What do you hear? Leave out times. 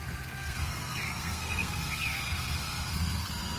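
Small electric motor and plastic gearbox of a toy RC tractor whirring steadily as it tows a loaded trailer through mud.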